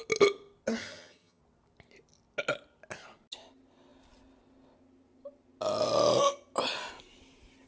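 A woman burping several times: loud burps right at the start, a few short ones around the middle, and a long burp about six seconds in.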